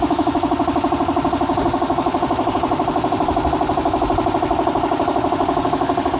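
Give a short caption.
Air compressor running steadily with a fast even pulsing, while the suction-cup spray gun hisses as it sprays finish.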